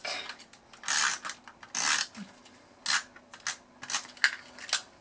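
Stampin' Up! Snail adhesive tape runner drawn across cardstock in a few short strokes of about half a second each, followed by lighter clicks and taps of the paper being handled.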